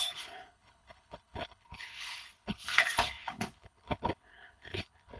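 Sheets of drafting paper being moved and smoothed on the table, with a clatter of metal drawing tools. The loudest part is a few sharp clicks around three seconds in.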